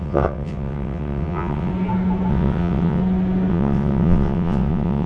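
A steady motor hum at one constant pitch starts about one and a half seconds in and holds, over street traffic noise; a few sharp clicks come about half a second in.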